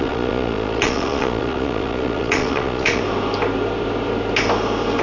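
Steady low hum of an idling Cebora Pocket Pulse inverter MIG welder, with four short sharp clicks spread over the few seconds, two of them close together in the middle.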